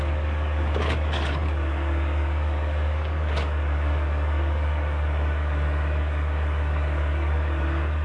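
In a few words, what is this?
excavator engine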